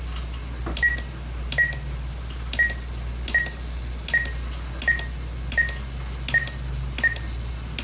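Horus radio-control transmitter's trim switch being pressed about ten times, roughly one press every three-quarters of a second. Each press gives a click and a short high beep, with the trim set to extra-fine steps that nudge the servo about a twelfth of a degree each.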